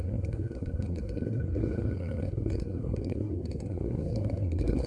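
Motorcycle engine running steadily and loud, with scattered rattling knocks over it.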